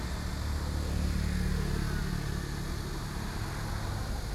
Sec., Jiayuan Rd., Shulin Dist., New Taipei City - Cicada and traffic sounds
Cicada sounds, Traffic Sound
Binaural recordings, Sony PCM D50+Soundman okm
New Taipei City, Taiwan